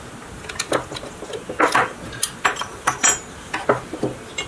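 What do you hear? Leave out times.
A thin metal tool prying at the tabs that hold the rusted tail fin onto a 1930s Wyandotte pressed-steel toy plane.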